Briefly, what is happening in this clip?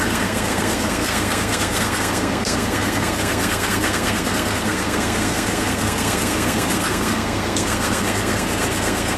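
Graphite pencil shading on drawing paper: a steady, scratchy rubbing, over a low steady hum.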